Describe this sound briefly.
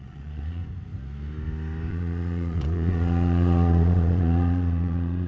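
A motor vehicle's engine passing close by.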